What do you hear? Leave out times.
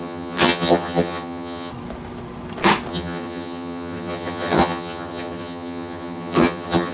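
A baseball popped by hand into the pocket of a leather Nike Diamond Pro J glove.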